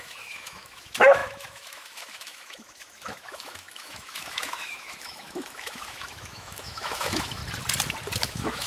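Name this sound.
dog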